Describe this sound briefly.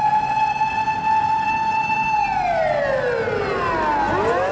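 Chinese ambulance siren holding a high, steady note.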